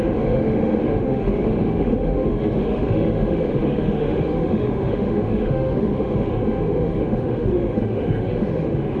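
Steady road and engine noise inside a moving car, picked up by a dashcam microphone at highway speed.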